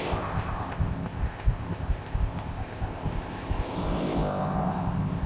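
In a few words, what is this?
car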